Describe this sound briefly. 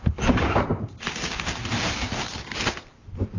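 Kitchen handling noise: a cupboard and a stack of plates being handled, with clattering and rustling in separate bursts that stop and start abruptly.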